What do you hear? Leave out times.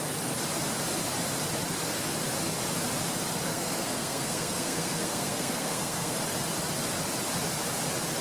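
An 18-metre waterfall pouring through a narrow rock chute into a plunge pool: a loud, even rush of falling water with no change in level.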